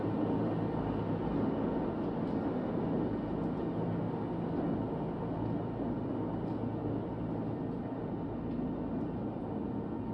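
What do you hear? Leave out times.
Epiroc Minetruck MT42 SG battery-electric mine truck driving away: a steady low rumble with a faint hum, slowly fading.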